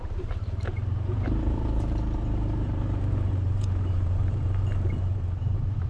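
A small motorcycle's engine running as the bike rides closer along a dirt track, its engine note clearest for a couple of seconds about one and a half seconds in. A steady low rumble runs underneath, with a few scattered sharp clicks.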